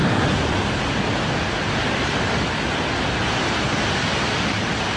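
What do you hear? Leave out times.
E5 series Shinkansen bullet train passing a station platform at high speed without stopping: a loud, steady rush of air and rail noise.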